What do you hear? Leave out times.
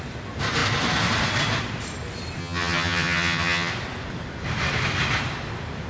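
Intermodal freight train of trailers on flatcars passing close by: steel wheels rumbling and hissing on the rails.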